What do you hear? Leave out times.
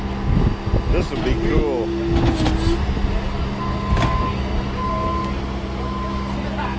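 Compact track loader's diesel engine running steadily while it works the dock section.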